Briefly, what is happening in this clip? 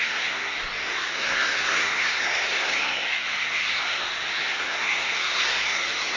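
Radio-controlled trucks running on the track, a steady high whine of motors and tyres with some rising and falling revs.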